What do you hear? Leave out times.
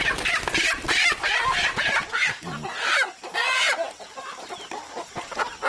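A flock of chickens clucking busily while feeding on scattered grain, with a rooster crowing.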